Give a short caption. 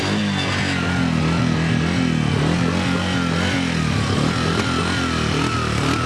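ATV engine running and being ridden off, its pitch rising and falling with the throttle, with scattered knocks and rattles from the machine along the way.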